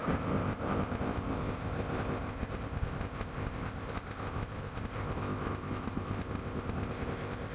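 Honda XRE 300's single-cylinder engine running at low speed while the motorcycle filters between lines of cars, mixed with steady surrounding traffic noise.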